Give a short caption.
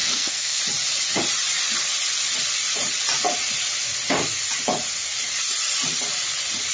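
Raw quail pieces frying in hot oil: a steady sizzling hiss with frequent short crackles and pops throughout.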